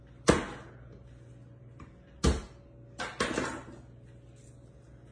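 Two sharp whacks on a wooden cutting board about two seconds apart: a chef's knife striking garlic cloves to crush them for peeling. A short cluster of smaller knocks and rustles follows about three seconds in.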